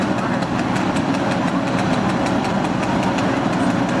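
Fire engine's diesel engine running steadily while it pumps water to a hose line, a low drone with a fast ticking clatter on top, about five ticks a second.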